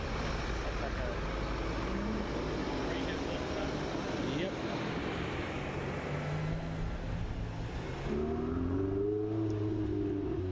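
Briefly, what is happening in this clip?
A bus passes close by with a steady run of engine and road noise.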